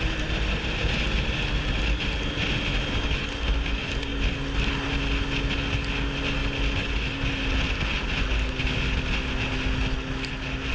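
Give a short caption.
Sport motorcycle's engine running steadily at cruising speed.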